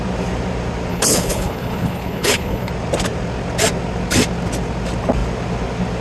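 Short bursts of a cordless drill-driver backing screws out of a variable frequency drive's sheet-metal chassis, about six in four seconds, the first the loudest, over a steady low hum.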